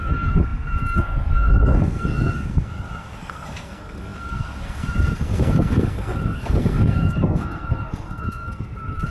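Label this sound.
backup alarm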